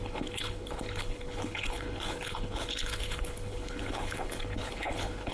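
Close-miked eating sounds of a person chewing soft braised pork belly: irregular wet smacks and clicks of mouth and lips, several every second, over a faint steady hum.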